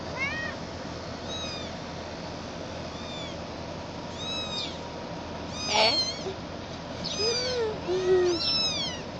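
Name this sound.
kitten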